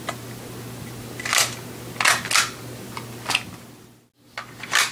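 A handful of sharp, irregular clicks and snaps from airsoft gear being handled, the loudest two coming close together, over a low steady hum.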